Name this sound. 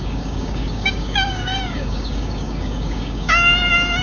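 cat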